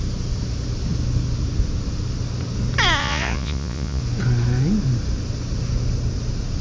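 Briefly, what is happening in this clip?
White cat meowing.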